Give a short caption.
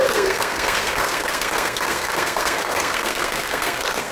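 Wedding guests applauding.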